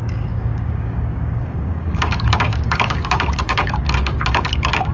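Metal spoon stirring in a glass jar, clinking and scraping against the glass in quick irregular clicks from about two seconds in, as sugarcane molasses is dissolved in warm water. A low steady hum sits underneath.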